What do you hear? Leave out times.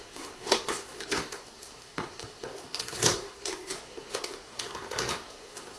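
Small scissors snipping and scraping through packing tape on a cardboard box: a string of irregular clicks and crinkles.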